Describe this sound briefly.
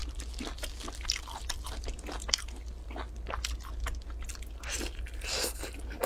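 Close-up eating sounds.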